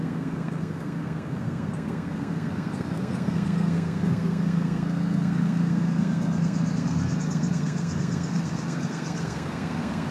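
A steady low engine hum, like a vehicle running at idle, throughout. A rapid high trill comes in for about three seconds past the middle, and there are a few short high chirps.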